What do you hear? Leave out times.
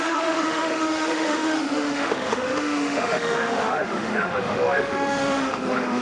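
A pack of Legends race cars, with motorcycle engines, running around a short oval: several engines overlap at once, their pitches rising and falling as cars pass and go through the turns.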